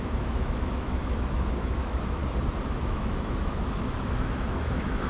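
Steady outdoor background noise: a low rumble with an even hiss above it, with no clear events.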